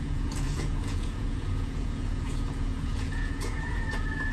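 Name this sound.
rooster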